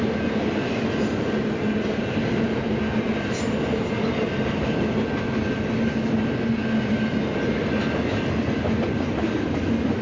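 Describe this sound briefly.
Double-stack intermodal freight train's well cars rolling past: a steady rumble and clatter of steel wheels on rail, with a steady hum and a few sharp clanks.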